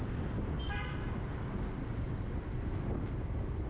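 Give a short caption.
Steady rumble of street traffic and wind, heard from a moving motorbike.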